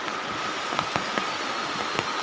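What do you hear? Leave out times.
Swollen Tizu River in flood, rushing water heard as a steady, even noise with scattered sharp ticks and a faint steady high tone.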